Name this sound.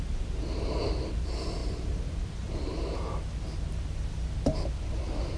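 breathing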